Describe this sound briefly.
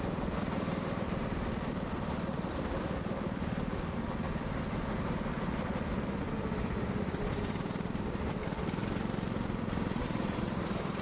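Racing kart engine running steadily, its pitch and loudness staying nearly even.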